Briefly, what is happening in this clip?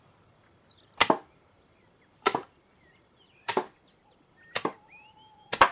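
Crickets chirping in a steady, rapid, even pulse.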